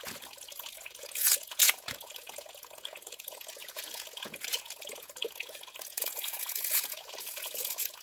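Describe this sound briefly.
Water splashing and trickling, with scattered knocks and clicks of handling.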